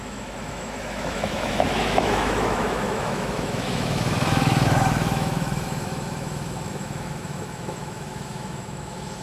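A motor vehicle passing by, its engine and tyre noise swelling to a peak about four and a half seconds in and fading away, with a couple of sharp ticks shortly before the peak.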